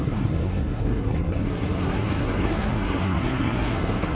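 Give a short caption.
Go-kart engine running hard at racing speed, heard from the driver's seat amid heavy road and wind rush, its pitch rising and falling with the throttle.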